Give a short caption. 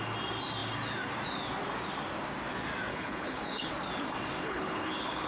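Small birds chirping in short, repeated calls over a steady low hum.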